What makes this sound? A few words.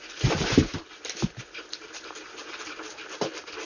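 TV mount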